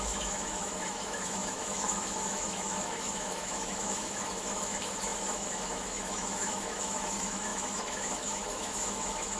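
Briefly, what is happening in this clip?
Water running steadily in a goldfish aquarium.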